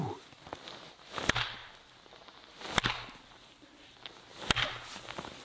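SOG Camping Axe striking into pieces of ash on a chopping block: three sharp blows of the blade into the wood, about one and a half seconds apart. Just before them comes a brief, loud cry falling in pitch.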